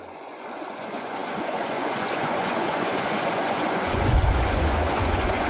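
Rushing water, fading in and growing louder over the first couple of seconds; a deep low rumble joins about four seconds in.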